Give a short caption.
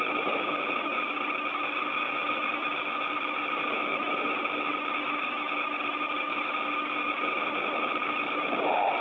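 Steady hiss with several constant hum-like tones from an open, band-limited broadcast audio line.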